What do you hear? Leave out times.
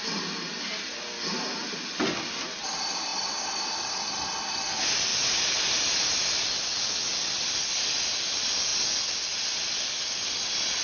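GWR small prairie 2-6-2 tank engine No. 5526 gives a few clanks and a short whistle.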